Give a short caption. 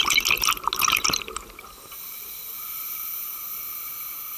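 Scuba diver breathing through a regulator underwater: a quieter steady hiss with a faint whine on each inhalation.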